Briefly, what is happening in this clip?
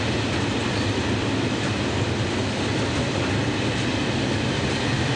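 A pair of English Electric Class 37 diesel locomotives working hard at the head of a hopper train as it passes, their V12 engines giving a loud, steady low drone.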